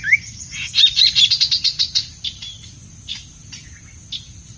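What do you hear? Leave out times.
Rufous-capped babbler calling.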